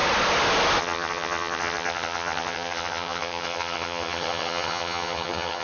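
Loud, steady rushing noise with no pitch or rhythm in it, fading gradually over the last couple of seconds.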